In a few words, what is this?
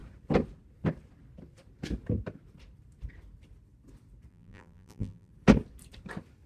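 footsteps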